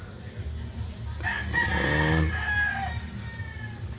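A rooster crowing once, starting about one and a half seconds in and lasting about a second and a half, over a steady low rumble.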